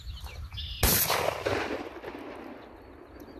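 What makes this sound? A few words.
shotgun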